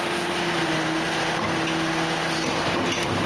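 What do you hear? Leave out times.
Refuse truck's hydraulic system running under the rear bin lifter, a steady mechanical hum that dips in pitch several times as the load changes, with occasional metallic knocks from the lifter and bin.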